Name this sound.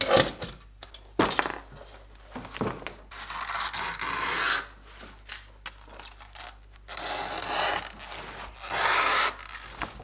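hand scraping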